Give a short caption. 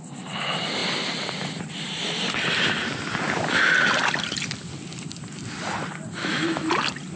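A small bream flapping on wet mud at the water's edge, with wet squelching and slapping as it is grabbed and handled.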